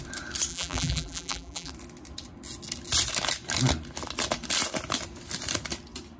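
Foil wrapper of a Panini Chronicles trading-card pack being torn open and peeled apart by hand, a run of crinkling and sharp tearing crackles that stops near the end.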